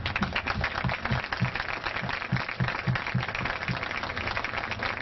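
Crowd applauding, dense clapping.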